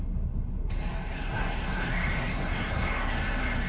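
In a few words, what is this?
heat gun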